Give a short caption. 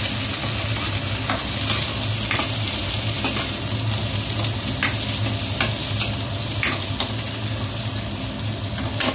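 Sliced carrots, onions and red chillies sizzling in hot oil in a wok as they are stir-fried with a metal spatula, which clicks and scrapes against the pan now and then. A steady low hum runs underneath.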